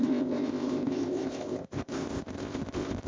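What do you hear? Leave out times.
Bass boat's outboard motor accelerating.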